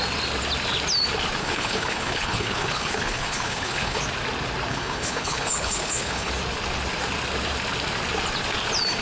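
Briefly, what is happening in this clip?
Steady rushing water.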